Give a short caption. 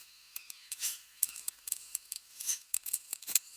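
Hands handling and fitting small parts: scattered light clicks, taps and scrapes, irregular throughout, over faint steady high-pitched tones.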